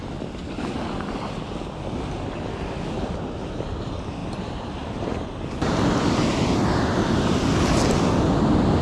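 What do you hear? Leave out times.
Ocean surf breaking and washing up the beach, with wind on the microphone.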